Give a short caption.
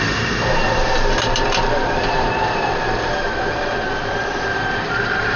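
HUINA radio-controlled toy excavator's small electric motors whining as the boom and bucket move.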